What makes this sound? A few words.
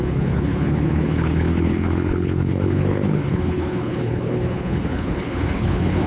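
road traffic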